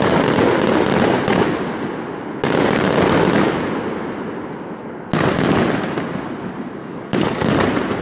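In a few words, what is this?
fireworks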